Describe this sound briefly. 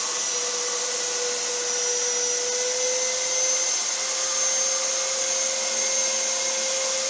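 Ramtons wet and dry vacuum cleaner starting up.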